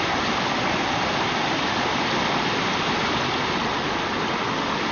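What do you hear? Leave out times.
Water rushing and pouring over the limestone ledges of a cascading waterfall, close by and loud.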